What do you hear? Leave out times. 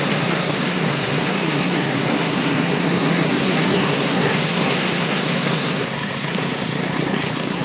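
Mitsubishi rice threshing machine running steadily as sheaves of rice are fed into it: a constant mechanical hum under a dense rattling hiss of stalks and grain going through the threshing drum.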